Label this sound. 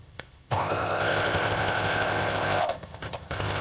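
sewing machine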